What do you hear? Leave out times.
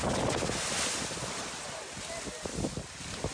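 Wind buffeting the microphone over the rush of water and spray along the hull of a heeled sailing yacht driving through the sea.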